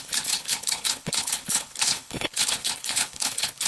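Typewriter keys clacking in quick succession, about four strikes a second, with a brief pause about two seconds in.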